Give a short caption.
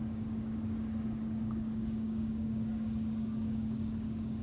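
Steady mechanical hum: one unchanging low tone over a low rumble.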